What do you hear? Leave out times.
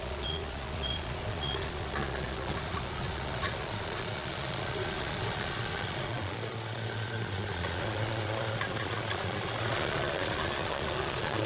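Diesel engine of a small crawler bulldozer running steadily while it pushes soil, with a dump truck's engine running alongside.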